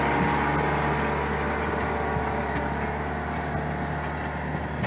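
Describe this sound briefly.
Diesel engine of a John Deere 310L backhoe loader running steadily at constant speed.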